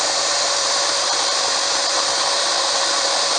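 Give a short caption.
Sun Joe SWJ803E 8-amp electric pole chainsaw running with a steady high whine while cutting an overhead branch.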